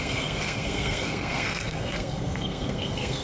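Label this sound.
ambience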